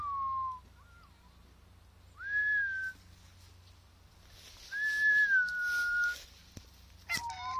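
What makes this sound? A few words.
whistling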